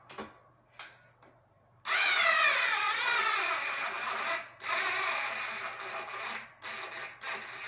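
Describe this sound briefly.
Small cordless screwdriver driving a screw into a metal desk frame.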